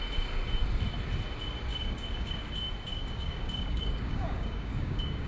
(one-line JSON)
{"title": "South Station Road, Shanghai - on the road", "date": "2013-11-27 12:54:00", "description": "Bells, Bells are the voice prompts from riding a bicycle to make recycling, Traffic Sound, Binaural recording, Zoom H6+ Soundman OKM II", "latitude": "31.21", "longitude": "121.49", "altitude": "11", "timezone": "Asia/Shanghai"}